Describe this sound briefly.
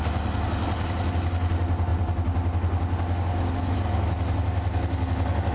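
Diesel-electric freight locomotive's engine running as it hauls a train of covered hopper cars past, a steady low drone with fainter steady tones above it.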